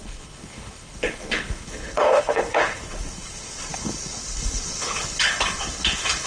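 Scattered knocks and metallic clinks as welding equipment and its cable are handled and set up, with the loudest pair of knocks about two and a half seconds in and a run of ringing clinks near the end.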